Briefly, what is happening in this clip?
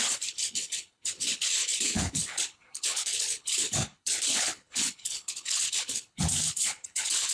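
Sounds of a small excited dog: many short, hissy bursts in irregular clusters, broken by a few dull thumps.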